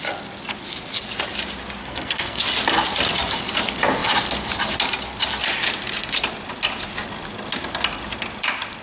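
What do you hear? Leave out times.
Scattered light clicks and rustles of flat ribbon cables and small plastic parts being handled and pushed into their connectors on an inkjet printer's main board.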